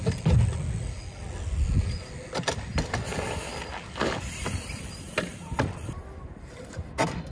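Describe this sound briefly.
Trials bike being ridden on gritty tarmac: tyre rolling noise with scattered sharp knocks and clicks from the bike as it is hopped and balanced.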